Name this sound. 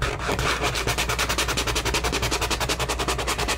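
sanding sponge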